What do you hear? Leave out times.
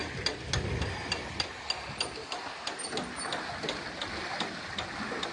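Persian wheel (rehat) water lift turning.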